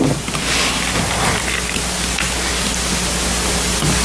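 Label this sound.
pouring liquid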